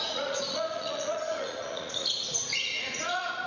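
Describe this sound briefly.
A basketball being bounced on a hardwood gym floor during live play, among players' and spectators' shouts and calls, with the echo of a large gymnasium.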